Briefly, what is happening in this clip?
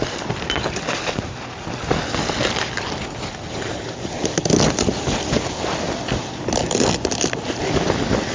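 Large cardoon leaves and stalks rustling and crackling as stalks are cut and pulled from the plant, in irregular bursts.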